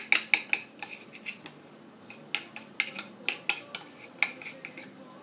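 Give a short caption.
Quick runs of light clinks of kitchen utensils against dishes, each clink ringing briefly, in two bursts.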